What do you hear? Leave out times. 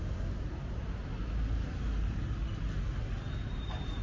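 City street traffic: a steady rumble of passing cars and motorbikes, with faint voices mixed in.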